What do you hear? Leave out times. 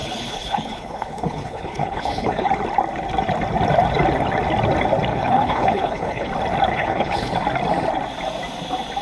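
Scuba diver's breathing through a regulator, heard underwater.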